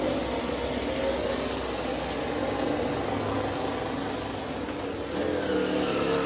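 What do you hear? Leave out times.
MotoGP racing motorcycle engine running.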